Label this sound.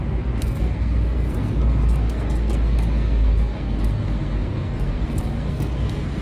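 background rumble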